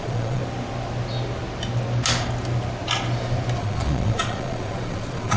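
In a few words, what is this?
tool clicks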